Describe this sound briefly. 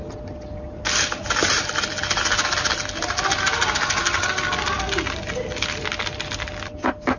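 A seasoning packet crinkling as dry seasoning is shaken out of it over potato slices.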